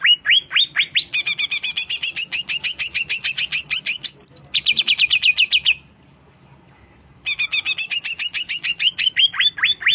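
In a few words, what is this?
leafbird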